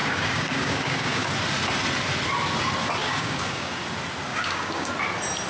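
Steady street traffic noise, with a few light knocks and clicks scattered through it.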